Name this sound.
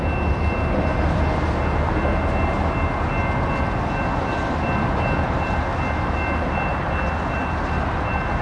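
diesel locomotive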